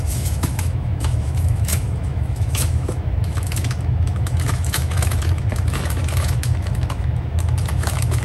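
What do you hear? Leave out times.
Cellophane bags of rusks crinkling as hands handle them, with small ticks and soft tearing sounds from round paper stickers being peeled off and pressed onto the bags.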